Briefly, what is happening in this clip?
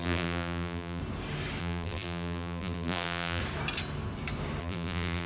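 Metal parts of a folding-table storage trolley being handled and fitted.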